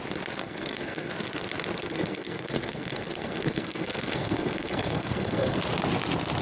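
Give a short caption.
Dry leaves rustling as they are heaped onto a small flame.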